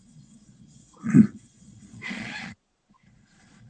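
A person's short wordless 'mm' with a falling pitch, followed about a second later by an audible breath, heard over a video-call line.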